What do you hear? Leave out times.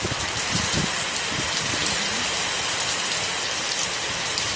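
Heavy rain falling steadily on wet concrete, lawn and trees, with a few short low rumbles standing out from it.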